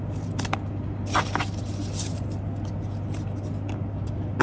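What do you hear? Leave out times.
Soft rustling and scraping of a fabric ribbon being pulled loose and a cardboard box lid being lifted, a few scattered short handling sounds.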